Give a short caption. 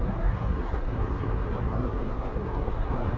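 Steady rush of wind on the microphone and tyre-on-road noise from a BGauss B8 electric scooter ridden at around 40 km/h. There is no engine sound, and the electric motor is not heard over it.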